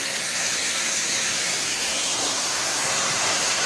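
Spring water pouring in a strong jet over a stone lip into a pool, a steady rushing splash.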